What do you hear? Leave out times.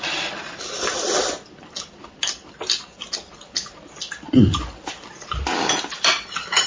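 Scattered light clicks and clinks of metal chopsticks against ceramic plates and dishes as people pick up and eat sashimi.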